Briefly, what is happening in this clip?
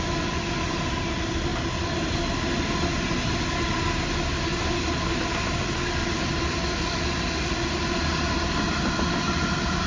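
Pacific National TT-class diesel-hauled coal train passing: hopper wagons rolling by under a steady diesel locomotive drone.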